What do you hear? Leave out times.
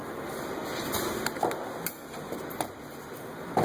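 Scattered plastic clicks and knocks as the air intake duct is worked loose and lifted off the engine.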